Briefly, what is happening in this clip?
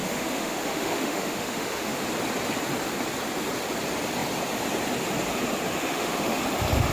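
A swollen, fast-flowing muddy river rushing steadily over shallows.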